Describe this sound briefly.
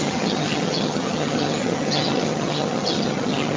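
Outdoor ambience: small birds chirping in short, repeated high calls over a steady low background hum.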